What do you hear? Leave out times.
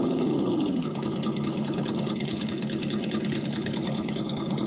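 Sense ESS-Dual engine sound simulator in a Traxxas TRX-4 Bronco RC crawler playing a simulated engine sound that follows the throttle.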